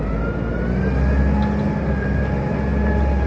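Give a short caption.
Forklift's engine running as it drives, its pitch rising and falling with the throttle, together with a whine that follows the engine speed.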